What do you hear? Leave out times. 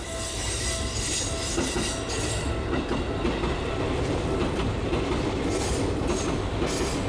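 Japanese level-crossing alarm bell ringing in a steady repeating pattern while a Seibu commuter train passes.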